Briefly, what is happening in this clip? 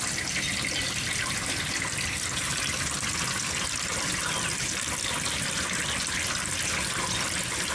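Steady spring rain falling, a dense, even hiss of many small drop hits that holds at one level throughout.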